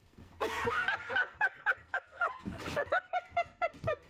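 People laughing: a long run of quick 'ha' syllables, each falling in pitch, starting about half a second in.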